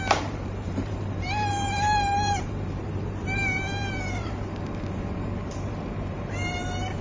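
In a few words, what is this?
cat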